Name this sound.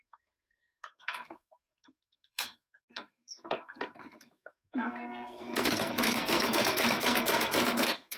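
sewing machine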